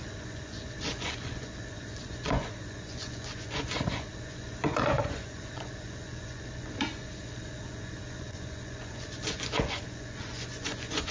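Kitchen knife chopping bunched pumpkin leaves (ugu) on a plastic cutting board. The blade knocks on the board at irregular intervals, with a sharp strike about two seconds in and a cluster about halfway, then comes down more often near the end.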